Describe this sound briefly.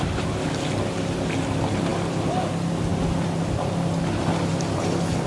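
Steady low drone of a motorboat engine out on the water, with wind gusting across the microphone in a few surges.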